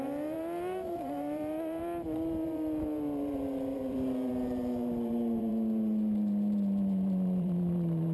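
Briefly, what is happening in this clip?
Sport motorcycle engine heard from the bike itself.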